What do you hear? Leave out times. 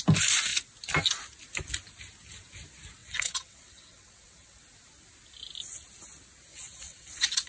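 Paint being mixed and spread on a plastic palette sheet for gelli printing.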